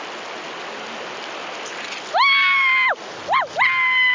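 Fast-flowing river water rushing steadily. Two seconds in, a man gives long, high-pitched whooping yells: one held call, a short yelp, then a second long call that slowly slides down in pitch. The yells are the loudest sound.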